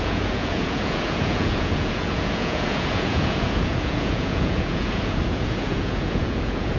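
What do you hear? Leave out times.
Ferry under way, heard from the stern: a steady rush of churning wake water and wind on the microphone, over a low, even drone from the engines.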